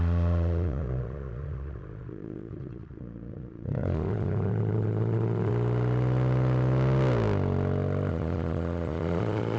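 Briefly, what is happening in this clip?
Turbocharged VW Polo TSI engine with an aftermarket exhaust and stage 2 remap, heard from the cabin under hard acceleration.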